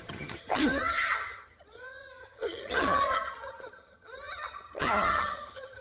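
Flogging: three lashes about two seconds apart, each followed at once by a boy's loud cry of pain, with softer whimpering cries between the strokes.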